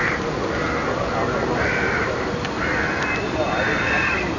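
Crows cawing over and over, a short harsh caw roughly once a second.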